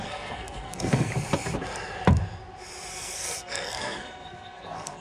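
Handling noise while a hooked fish is fought on a spinning rod from a kayak: a few loud thumps about one to two seconds in, between rustling and short bursts of hiss.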